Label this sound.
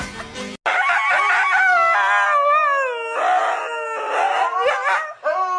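dog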